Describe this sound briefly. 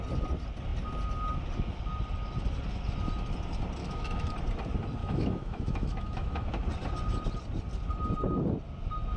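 Backup alarm of heavy construction equipment beeping: one steady tone repeated in even pulses, over a low engine rumble.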